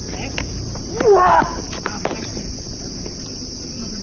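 Steady high chirring of insects, with a short loud call that rises and falls in pitch a little over a second in, followed by a few sharp knocks, the sharpest just after two seconds.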